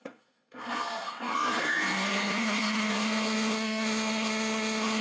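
A click, then a stand mixer's motor starts about half a second in, its whine rising as it speeds up and then running steadily as the wire whisk beats a thick homemade soap-and-detergent polishing paste to cool it.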